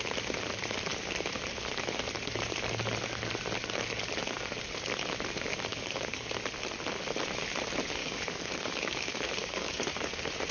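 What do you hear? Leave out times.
Steady rain falling, an even hiss dense with small, sharp drop ticks.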